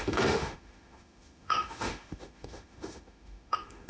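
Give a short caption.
Kitchen handling sounds from food preparation: scattered clicks, taps and scrapes of dishes and utensils.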